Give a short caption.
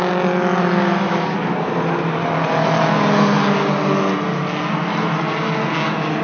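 Several four-cylinder compact stock cars racing on a short oval. Their engines run together at changing revs, with layered engine notes rising and falling as the pack goes round.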